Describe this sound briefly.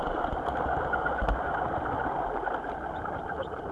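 HO-scale model train running along the track, heard from a small camera riding on it: a steady whirring rattle of motor and wheels on rail.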